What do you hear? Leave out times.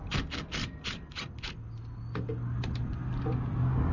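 DeWalt 20V cordless impact driver hammering on a nut in short rattling bursts.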